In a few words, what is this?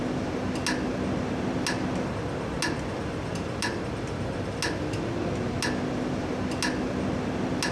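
clock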